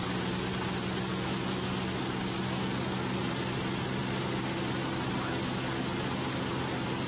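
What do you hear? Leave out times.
Grain-crushing machine running steadily, with a hum and a rushing noise as it grinds grain into fine meal.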